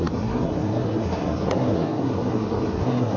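Steady street noise of road traffic with wind rumbling on the microphone, with a couple of faint ticks.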